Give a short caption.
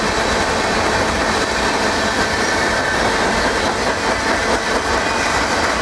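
Freight cars of a manifest train rolling past close by: a loud, steady rumble and rattle of steel wheels on rail, with thin high steady squeal tones from the wheels.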